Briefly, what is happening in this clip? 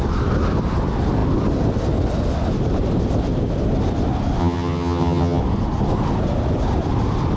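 A car driving along a paved two-lane road: a steady rumble of tyre and wind noise.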